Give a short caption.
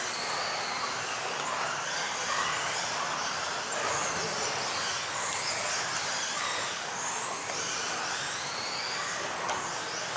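Several modified-class electric RC off-road cars racing together: high motor whines that keep rising and falling as the cars accelerate and brake, over a continuous wash of tyre and drive noise.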